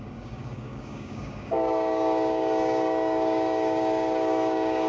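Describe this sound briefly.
Diesel freight locomotive horn sounding for a grade crossing: a long blast, a short one and another long blast.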